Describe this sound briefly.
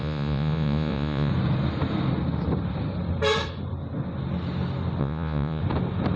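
A vehicle's engine running steadily as it drives along a street.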